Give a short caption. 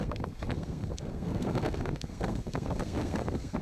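Heavy wind buffeting the camera's microphone: a loud, low rumble that gusts and dips throughout.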